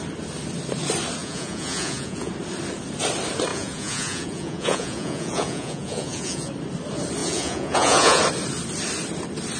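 Hands scooping and crumbling clumpy red dirt in a basin: a steady soft crunching and rustling of soil, with small crackles as clumps break and fall back. A louder rush of falling dirt comes about eight seconds in.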